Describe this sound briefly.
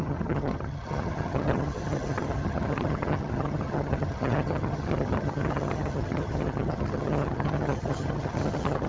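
Wind buffeting the microphone over the steady rumble of a conventional passenger train's carriages running on the rails, heard from an open carriage window.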